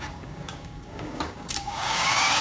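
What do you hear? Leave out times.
A few light clicks.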